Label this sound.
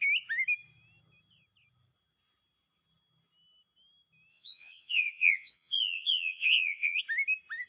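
magpie-robin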